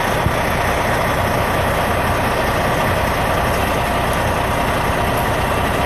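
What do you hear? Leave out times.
Truck engine idling steadily close by, an unbroken low rumble.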